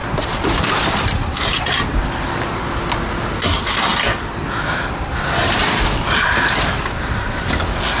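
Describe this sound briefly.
Rummaging through junk in a dumpster: irregular clatter, rustling and knocks as items are pulled and turned over.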